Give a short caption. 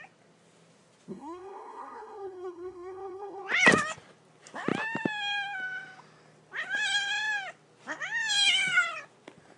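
Black-and-white domestic cat yowling: five long drawn-out calls that bend up and down in pitch, the last three higher and louder.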